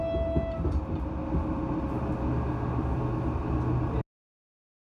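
A train horn sounds one steady note that ends about a second in, over the rumble and rattle of the moving train. The sound cuts off suddenly about four seconds in.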